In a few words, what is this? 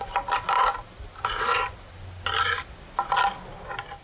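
spoon scraping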